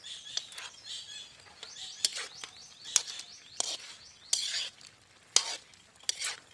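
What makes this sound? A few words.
wok stirring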